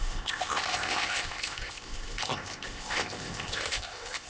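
Water trickling and splashing, with a few sharp knocks, as live bass are handled in a perforated plastic weigh basket.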